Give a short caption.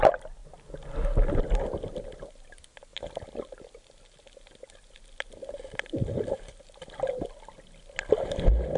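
Underwater water noise picked up through a camera's waterproof housing.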